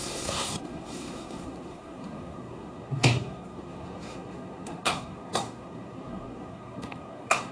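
Dosa batter hissing on a hot tawa as a steel ladle spreads it, cutting off sharply about half a second in. Then four sharp clinks of steel utensils against cookware.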